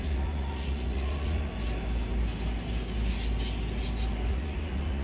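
Store background noise: a steady low rumble with faint scattered clicks and rustles.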